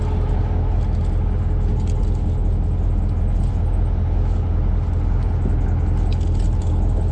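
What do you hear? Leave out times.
A ship's engine running with a steady low hum.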